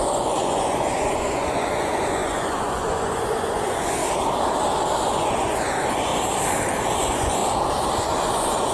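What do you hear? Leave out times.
Handheld gas torch burning with a steady hiss while its flame plays on a coffee maker that is on fire.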